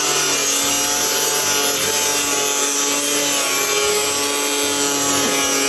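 Small corded power tool running steadily with a motor whine and cutting hiss as it is guided along a line across a large white panel.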